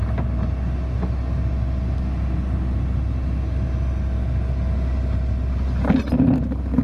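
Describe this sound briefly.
Case 580L Turbo backhoe's diesel engine running steadily under digging load, with a steady whine over its drone.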